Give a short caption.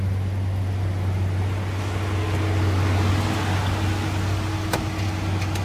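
Steady low hum of a car engine idling close by, with a light wash of road noise over it.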